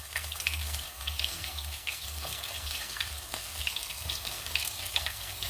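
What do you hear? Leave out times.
Fish fingers shallow-frying in hot oil in a pan: a steady sizzle with frequent small crackles.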